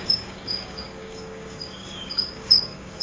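Felt-tip marker squeaking on a whiteboard as words are written: a string of short, high squeaks at irregular intervals, the loudest few near the end.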